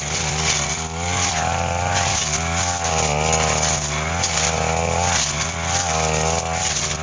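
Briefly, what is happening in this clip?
Backpack brush cutter engine running at high throttle while its blade cuts through ferns and undergrowth. The engine pitch rises and falls again and again with throttle and load, and the blade makes scattered sharp ticks as it strikes.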